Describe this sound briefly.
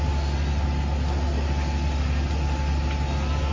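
Fire truck engine running steadily with a low hum and a steady higher whine, broken by a few scattered sharp cracks.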